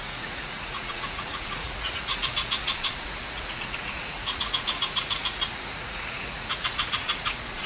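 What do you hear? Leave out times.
Chorus of frogs and insects.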